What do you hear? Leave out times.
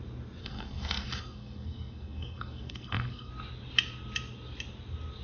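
Soldering iron and copper desoldering braid wicking solder off the negative lead of an old electrolytic capacitor on a circuit board: a faint crackle with scattered sharp clicks and taps as tip and braid touch the board.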